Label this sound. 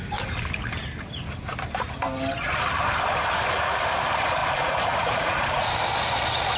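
draining water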